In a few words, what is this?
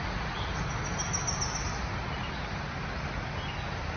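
stream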